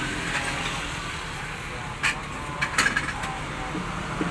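Steady engine hum of road traffic, with a few sharp clanks of cookware being handled about two and three seconds in.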